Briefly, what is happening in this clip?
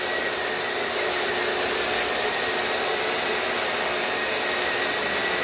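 A shop vacuum running steadily, pulling dust through the hose of a long-handled power drywall sander that is sanding popcorn texture off a ceiling. A faint high whine wavers slightly in pitch over the steady rush.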